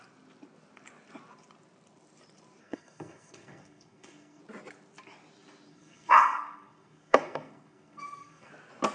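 Close-up eating sounds: bites and chewing of a stacked slider burger, with a drink from a can. Scattered small clicks and rustles, a loud short sound about six seconds in, and a few sharp knocks near the end.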